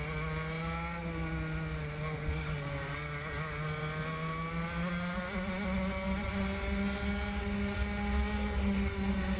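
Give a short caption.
Racing kart engine heard from onboard, revving up and down through a lap.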